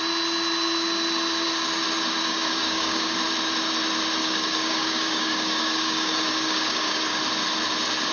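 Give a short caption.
Cordless drill running at a steady speed as its bit cuts into the head of a rivet.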